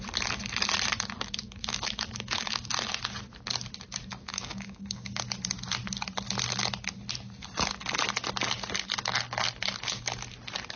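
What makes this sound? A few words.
plastic bag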